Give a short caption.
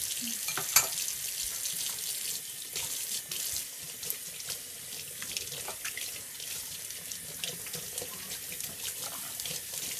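Kitchen tap running steadily into a stainless steel sink as dishes are washed by hand, with occasional sharp knocks and clatters of dishes and a plastic container against the sink.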